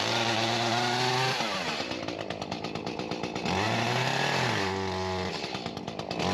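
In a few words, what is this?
chainsaw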